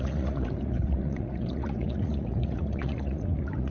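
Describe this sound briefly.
Hands splashing and sloshing through shallow muddy water, with irregular small splashes and squelches as a fisherman gropes for catfish trapped in the pool, over a steady low rumble.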